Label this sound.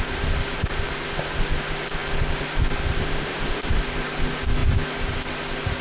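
computer mouse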